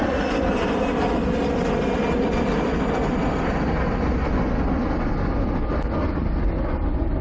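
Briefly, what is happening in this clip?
Jet airliner taking off: a loud, steady roar of its jet engines.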